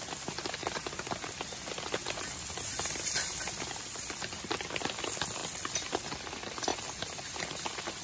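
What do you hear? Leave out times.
Vegetables frying in butter and soy sauce in a pan over a campfire: a steady sizzle with dense crackling.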